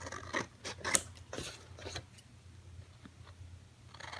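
Scissors snipping through a sheet of paper in a run of short, sharp cuts, pausing for a second or so before a few more snips near the end.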